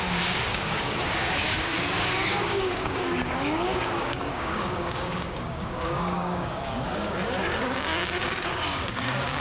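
Drift cars on track, several engines revving hard and falling back over one another, with tyre squeal. The sound breaks off sharply for a moment near the end.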